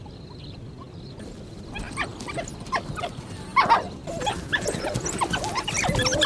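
African wild dogs twittering and squealing in a rapid jumble of short, high calls. The calls start about two seconds in and grow busier toward the end.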